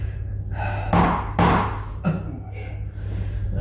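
A mallet striking a wooden peg held against a person's back, three knocks: two loud ones half a second apart about a second in, then a softer one. Short gasping breaths come between the strikes.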